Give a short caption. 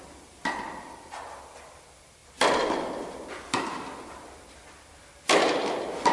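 Tennis ball being volleyed back and forth at the net.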